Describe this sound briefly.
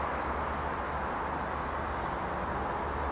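City street traffic: car engines running and vehicles passing over steady road noise.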